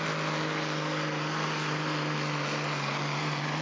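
Pulling tractor's engine running flat out, its note held steady and unchanging.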